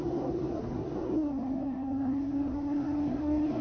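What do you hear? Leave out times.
Bentley Bentayga's V8 diesel through a QuickSilver Sound Architect sports exhaust, idling steadily after start-up.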